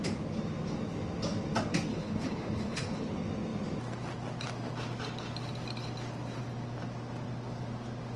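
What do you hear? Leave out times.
Scattered clinks and taps of kitchen handling: metal baking trays, a serrated bread knife and a ceramic plate knocking together as bagels are moved and sliced. A steady hum of kitchen equipment lies underneath.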